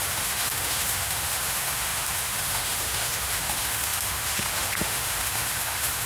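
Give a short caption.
Steady hiss and patter of light rain falling.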